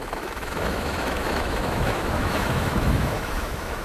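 Wind buffeting a GoPro's microphone during a ski run, with the hiss of skis sliding over packed snow. It swells about two seconds in and eases off near the end.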